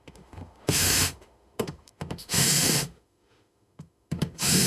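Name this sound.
impact wrench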